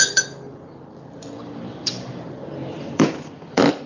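A coffee cup clinking twice in quick succession, followed by a few faint ticks and then two sharper knocks about half a second apart near the end.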